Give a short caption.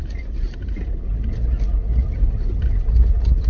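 Vehicle driving along an unpaved gravel mountain road: a steady low rumble of engine and tyres, with scattered faint clicks.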